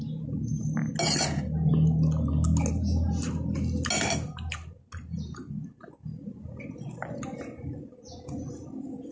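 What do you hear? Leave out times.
Metal spoon and fork clinking and scraping on a plate while eating, with about eight sharp clinks.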